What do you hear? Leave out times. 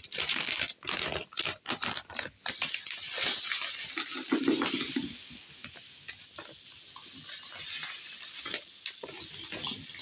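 Plastic detergent bag crinkling and rustling, and powdered laundry detergent pouring with a hiss through a plastic funnel into a bottle.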